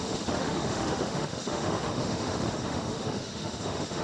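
Motorized bicycle's small engine running steadily under way, mixed with wind buffeting the microphone and the rattle of the ride.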